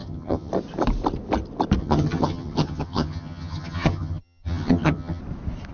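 Irregular knocks, taps and rattles on a plastic sit-on-top kayak's deck as the rod and a freshly landed giant trevally are handled. The sound cuts out for a moment about three-quarters of the way through.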